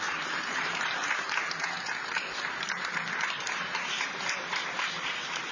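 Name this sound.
audience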